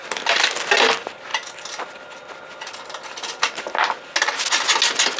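Metal clinking and rattling from the steel legs and caster hardware of an assembly table as casters are fitted: a loud rattling burst at the start, a few clinks, then a longer stretch of scraping and clatter near the end.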